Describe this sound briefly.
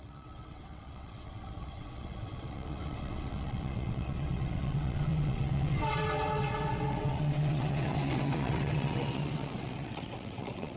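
Passenger train hauled by a diesel-electric locomotive approaching and passing close by: its rumble builds.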